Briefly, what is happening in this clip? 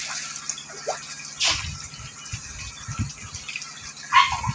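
Water splashing and dripping as a crowd of catfish thrash and gulp at the surface of a concrete pond: a steady wet churn with scattered small splashes.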